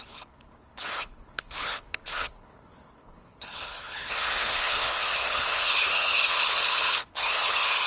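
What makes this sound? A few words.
drill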